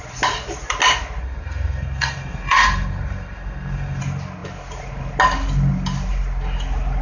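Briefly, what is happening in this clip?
Metal slotted spatula scraping and knocking against a frying pan as sautéed carrots are scraped out into a mixing bowl: a dozen or so irregular sharp clinks and scrapes.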